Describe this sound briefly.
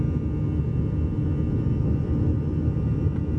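Airbus A321's CFM56 turbofan engines at climb thrust, heard inside the cabin over the wing: a steady, loud rumble with a steady hum and several high whining tones above it.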